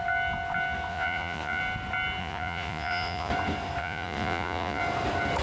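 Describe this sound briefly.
Electric train running past over a level crossing.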